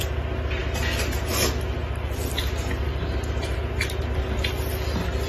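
Hand-eating sounds: fingers mixing rice and curry on metal plates, and chewing, with a few soft scattered clicks, over a steady low hum.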